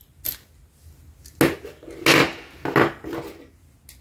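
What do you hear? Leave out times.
Small metal hand tools clicking and clattering as the 10 mm bolts of an LPG injector rail's retaining plate are undone with a nut driver and socket.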